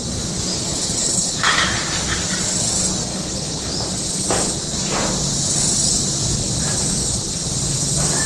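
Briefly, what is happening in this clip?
A steady high-pitched insect chorus.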